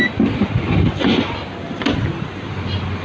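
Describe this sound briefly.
Several sharp knocks and clatter from handling a power plug and cables at a power strip.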